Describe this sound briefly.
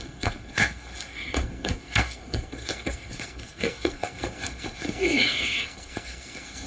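Plastic janggi pieces clicking faintly against a wooden board as a hand handles them.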